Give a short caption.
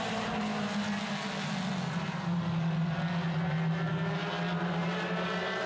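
A pack of mini stock race cars running laps on an oval, their engines blending into one loud, continuous drone whose pitch rises and falls in waves as the cars accelerate down the straights and lift for the turns.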